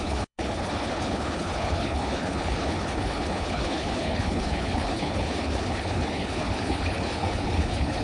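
Steady rushing of the Hooker River's glacial meltwater over boulders, with a heavy, uneven low rumble. The audio cuts out completely for a split second just under half a second in.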